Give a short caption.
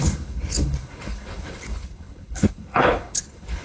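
Scattered clicks and knocks of small metal parts being handled on a wooden workbench: a screwdriver backing out the last bolts of a filter wheel's camera adapter and being set down, and the metal adapter ring lifted off and placed on the bench.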